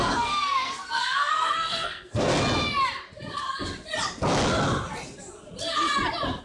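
Several heavy thuds of wrestlers' bodies hitting the ring mat, amid high-pitched shouting from fans in the crowd.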